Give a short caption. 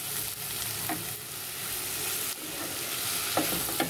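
Chopped vegetables frying in oil in a nonstick wok, with a steady sizzle. A wooden spatula stirs them, scraping and knocking against the pan at irregular moments throughout.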